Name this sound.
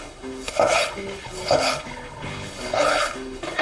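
food handling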